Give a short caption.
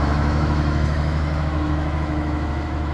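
Heavy diesel dump truck engine running at idle.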